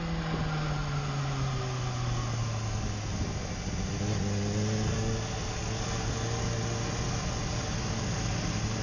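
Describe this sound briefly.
Kawasaki Ninja H2's supercharged inline-four engine at low revs while riding, its pitch rising and falling gently several times as the throttle is rolled on and off, over a steady rush of wind.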